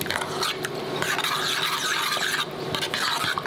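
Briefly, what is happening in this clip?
A spoon stirring thick lentil dal in a stainless steel saucepan.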